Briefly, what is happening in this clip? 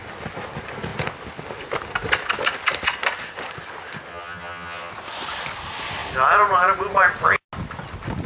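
A horse (an Appaloosa–Percheron cross mare) loping under a rider on sand footing.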